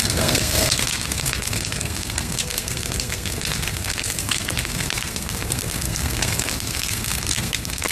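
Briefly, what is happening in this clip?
Prairie fire burning through dry, standing tall forbs such as goldenrod: dense crackling and popping over a steady hiss.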